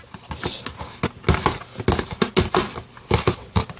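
Hands kneading and squeezing soapy homemade borax slime in a plastic tub: a string of irregular sticky clicks and pops, starting about half a second in.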